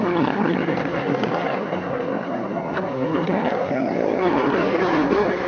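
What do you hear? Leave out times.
Kawasaki Ninja 250 sport bike's engine heard onboard at speed, its pitch climbing as it revs up and dropping back several times with gear changes and corners, over steady wind rush on the microphone.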